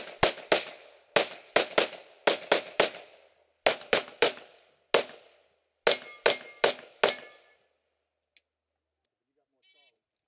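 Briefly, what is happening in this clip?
Custom USPSA Open-division race pistol firing rapid strings of shots, several fast shots per string.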